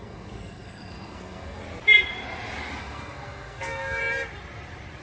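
Car horns honking in busy city traffic: a short toot about two seconds in and a longer honk around four seconds, over a steady traffic rumble.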